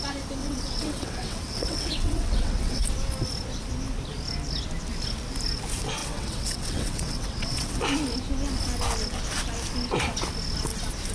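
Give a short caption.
Cricket-like insect chirping.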